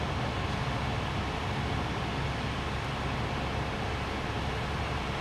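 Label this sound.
fire engine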